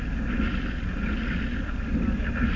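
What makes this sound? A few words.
boat hull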